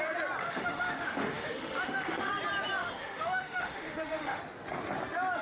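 Several people shouting and calling out over one another at a boxing bout, with no clear words.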